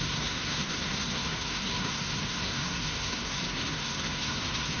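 Chicken pieces sizzling steadily in hot oil in a steel casserole, an even hiss with a low rumble under it.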